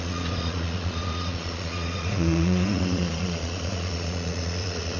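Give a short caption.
Tata tipper truck's reversing alarm beeping at an even pace over its running diesel engine.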